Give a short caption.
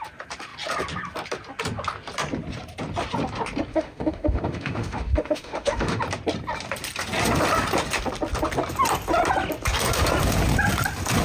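Backyard chickens clucking, with many short scattered clicks.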